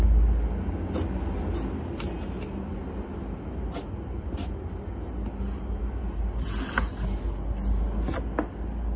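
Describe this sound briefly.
Graphite pencil scratching on paper in short, irregular strokes, with scattered light taps, over a low steady rumble.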